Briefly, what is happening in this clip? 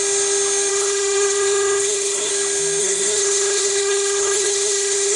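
2.2 kW CNC router spindle running with a steady, high-pitched whine while its small engraving bit mills copper-clad circuit board.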